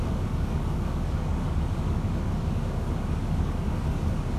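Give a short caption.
Steady low rumble inside the passenger saloon of a New Routemaster (LT-class) diesel-electric hybrid double-decker bus as it runs, even throughout with no change.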